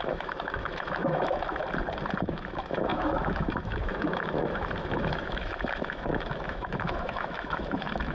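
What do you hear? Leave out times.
Water sloshing and gurgling around a GoPro sealed in its waterproof housing while snorkeling, muffled, with a constant run of small crackles and ticks.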